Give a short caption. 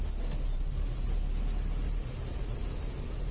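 Sleeper coach's engine running with road noise, heard from inside the driver's cabin.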